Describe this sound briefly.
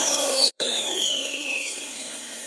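Kingtech K140F model jet turbine running with a loud, high whine that rises and falls in pitch as the throttle is moved.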